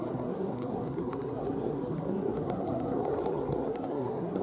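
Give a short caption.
Steady humming drone of the guangan, the bow-shaped ribbon hummer rigged on a large Balinese kite, vibrating in the wind.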